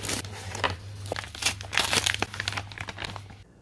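Plastic packaging crinkling and rustling as a cardboard product box is opened and its contents handled: a run of irregular crackles that stops shortly before the end.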